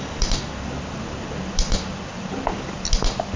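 A few faint computer mouse clicks, some in quick pairs, spread over a few seconds as user-menu toggles are switched.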